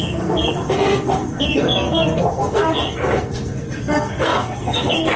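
Chickens clucking: an Ayam Ketawa rooster and Bangkok game hens. Short, high, falling chirps repeat through it in twos and threes.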